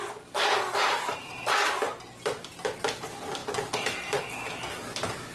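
A stick blender's metal shaft stirred by hand through thick pureed salsa in a bowl, with its motor off. It makes a run of irregular wet sloshes and knocks against the bowl, loudest at first and growing lighter toward the end.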